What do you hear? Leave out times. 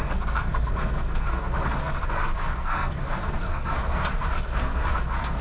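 Mercedes-Benz intercity bus's diesel engine running steadily as a low drone, heard from inside the driver's cab, with occasional short clicks and rattles from the cab.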